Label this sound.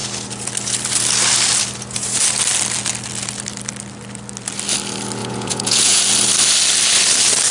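dry leaves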